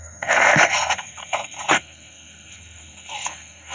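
Metal ladle stirring and scraping fried onion, tomato and spice masala against the bottom of an aluminium pressure cooker: a rough scrape about half a second in, then sharp metal clinks near two seconds and again at the end.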